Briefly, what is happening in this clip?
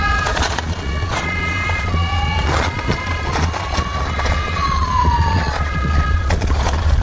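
Emergency-vehicle sirens.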